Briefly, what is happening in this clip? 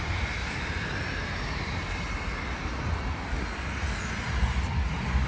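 Twin Pratt & Whitney PW530A turbofans of a Cessna Citation Bravo business jet running at low power as it taxis: a steady jet whine over a rumble.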